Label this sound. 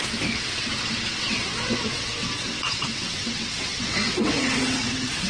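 frying food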